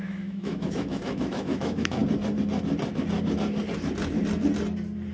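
Small hand saw rasping in quick back-and-forth strokes across a shoe sole, cutting grooves so the slippery shoe grips on stones. The sawing starts about half a second in and stops near the end.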